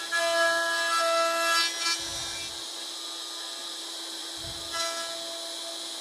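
DeWalt router running at speed with a steady whine as it routes the J-slot in a wooden yarn bowl, louder for the first two seconds or so, then running quieter and steadier.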